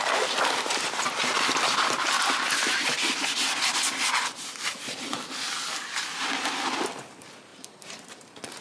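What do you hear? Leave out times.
Diamond painting canvas, still under its plastic cover film, rustling and crackling as it is rolled up by hand the opposite way, against its curl.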